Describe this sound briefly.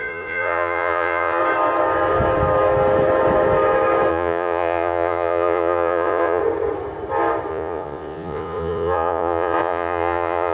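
Horn of an approaching Amtrak passenger train.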